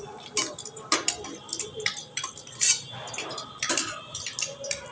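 Hot oil in a kadhai crackling and spitting after paneer cubes have been fried in it, with irregular sharp pops, the loudest about two and a half seconds in.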